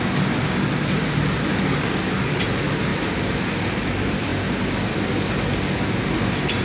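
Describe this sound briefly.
Machinery of a circuit-board recycling line running as one steady, dense noise.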